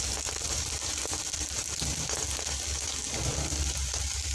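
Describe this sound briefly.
Eggs frying in a pan, sizzling steadily with many small pops and crackles.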